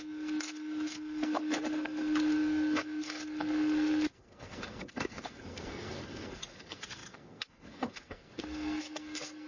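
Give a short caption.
Stick (arc) welding: the electrode's arc crackles and sputters over a steady hum.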